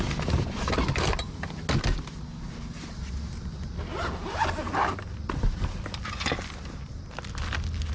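Items being handled and rummaged in a cardboard box: rustling plastic and bags with several sharp knocks, the loudest about two seconds in. Toward the end a zippered hard case is unzipped and opened. A steady low rumble runs underneath.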